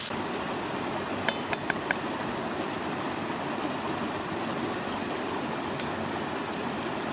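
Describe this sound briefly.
Mountain stream running steadily.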